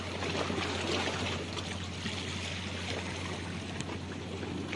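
Steady wash of sea waves on a rocky shore with wind on the microphone, a few faint ticks heard through it.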